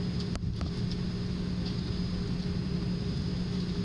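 Airbus widebody airliner taxiing, heard from inside the cabin: a steady engine drone with a thin high whine over it. Two sharp clicks about half a second in.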